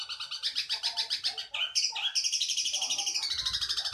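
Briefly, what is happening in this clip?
Eurasian tree sparrow's long, rapid, high buzzy chatter (the 'nyerecet' chatter). It comes in three phrases that sweep down in pitch.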